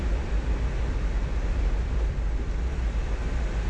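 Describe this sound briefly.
A vehicle driving on a rough unsealed dirt road.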